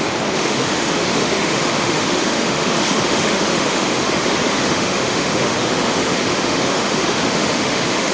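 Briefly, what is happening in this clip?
A steady rushing outdoor noise.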